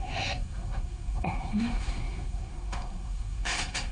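Two faint sniffs through one nostril, near the start and near the end, as a whiskey is nosed from a tasting glass, with a single light click about one and a half seconds in.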